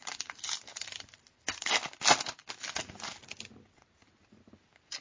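Foil wrapper of a 2014 Panini Prizm football card pack being torn open and crinkled, a run of sharp crackles over the first three and a half seconds, then a single soft click near the end.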